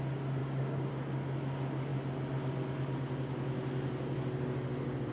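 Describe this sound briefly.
Large marine diesel, the tugboat's Caterpillar D398 engine, running under load while pushing a barge. It makes a steady low drone with a fast, even throb.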